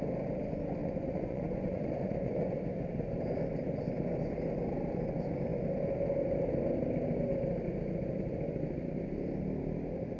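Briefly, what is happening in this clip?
Lambretta and Vespa scooter engines running together as a group rides along, with the engine noise steady throughout.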